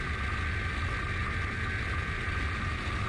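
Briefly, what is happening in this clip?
Snowmobile running steadily along the trail, heard from the rider's seat.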